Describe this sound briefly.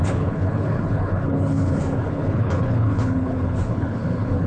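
Siemens Avenio low-floor tram running on street track: a steady rumble of wheels on rail, with a whine from the electric traction drive that drifts up and down in pitch.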